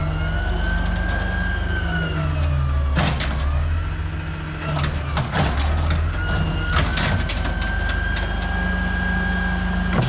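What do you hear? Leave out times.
Garbage truck engine revving up and down.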